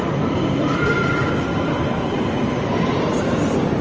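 Steady crowd hubbub and machine rumble of a busy shopping-mall atrium, echoing in the large open space, with no single sound standing out.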